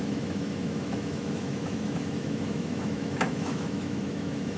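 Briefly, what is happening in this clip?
Steady low hum of kitchen machinery, with a few sharp knocks and clinks as a knife cuts peeled shrimp on a plastic cutting board.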